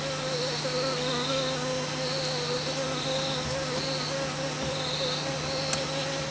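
A small flying insect buzzing steadily, its pitch wavering slightly, while other forest insects chirp in short high pulses about once a second. There is one faint click about two-thirds of the way through.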